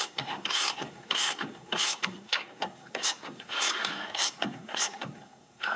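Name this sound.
ratchet wrench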